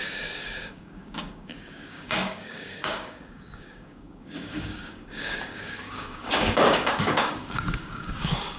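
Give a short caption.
Close breathing and sniffing, with handling noise from bench lab equipment.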